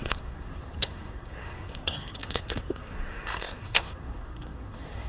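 Light handling noise: a scattered series of short sharp clicks, about seven in all, with brief rustles between them, as a plastic-wrapped parcel and the recording phone are handled.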